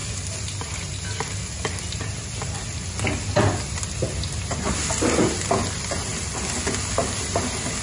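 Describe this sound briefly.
Chopped red onion dropped into hot oil in a nonstick wok.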